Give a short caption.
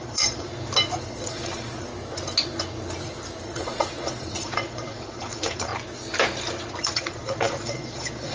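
Bare hands kneading pork chops in a soy-sauce marinade in a bowl: faint wet squelches with scattered sharp clicks and taps, over a low steady hum.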